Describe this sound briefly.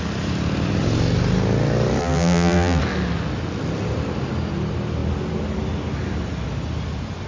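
Convoy traffic passing on a city street.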